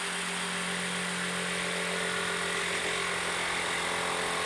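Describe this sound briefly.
Milwaukee M18 cordless jigsaw running steadily with a constant hum while its blade is lowered slowly through thin sheet material in a plunge cut, the saw tipped on the nose of its shoe.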